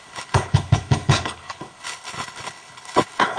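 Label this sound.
portafilter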